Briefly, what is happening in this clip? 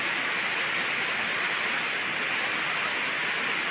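Heavy rain pouring down steadily onto a flooded street, a loud even hiss.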